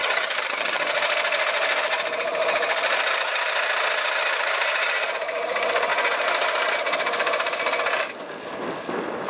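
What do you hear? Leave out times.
Autoguide Postmaster excavator-mounted vibrating post driver running clamped on top of a wooden fence post, a loud steady buzzing rattle with a constant tone in it, as it vibrates the post into the ground.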